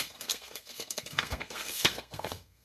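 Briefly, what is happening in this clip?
Small clear plastic bag crinkling and rustling in hand, in three or four bursts separated by short pauses.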